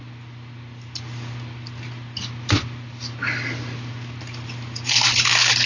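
A foil trading-card pack being handled, with a few small taps and one sharp click. Then, from about two-thirds of the way in, crinkling and tearing of the foil wrapper as the pack is ripped open.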